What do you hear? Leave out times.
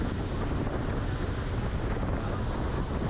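Steady, heavy wind buffeting the microphone on a fast-moving boat, over the rush and splash of water along the hull.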